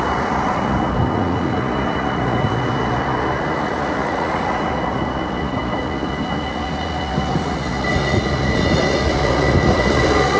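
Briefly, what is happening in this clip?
Dutch level-crossing warning bells ringing steadily while a regional train passes.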